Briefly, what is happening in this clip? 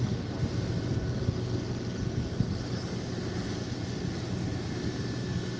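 A steady low engine hum.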